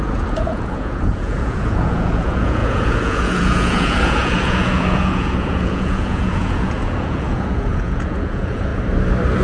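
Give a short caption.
Urban road traffic: a steady rumble of passing cars.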